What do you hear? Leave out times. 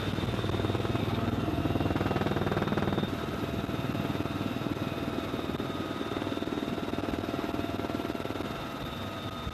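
UH-1Y Venom helicopter running in flight, heard from the open cabin: the twin turboshaft engines whine steadily over the rotor noise.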